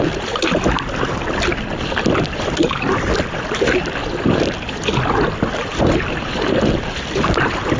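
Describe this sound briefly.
Choppy lake water slapping and splashing against a kayak's bow as it moves through small waves, in irregular splashes over a steady wash of water.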